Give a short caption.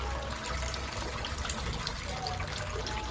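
Steady trickling and splashing of water as a pump's outflow pours onto the surface of a small tub pond.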